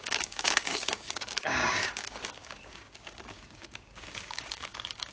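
Plastic packet of roasted peanuts crinkling as it is handled and torn open, with a longer ripping sound about two seconds in, then quieter rustling.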